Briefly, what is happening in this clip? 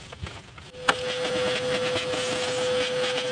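Clear plastic wrapping rustling and crinkling as a new keyboard keybed is unwrapped and handled, with crackles and light knocks of the plastic keys.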